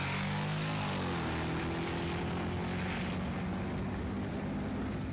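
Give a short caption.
A 2000 Chevrolet Camaro SS with its 5.7-litre LS1 V8 and a Chevelle drag racing at full throttle.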